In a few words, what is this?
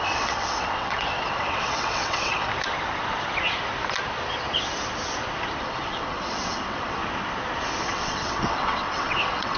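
outdoor ambience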